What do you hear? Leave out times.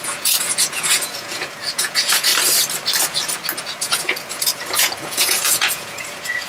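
Small scissors cutting through a sheet of drawing paper: a run of faint, short, irregular snips with light paper rustle.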